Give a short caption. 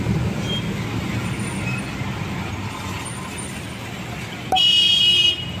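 Road traffic rumbling.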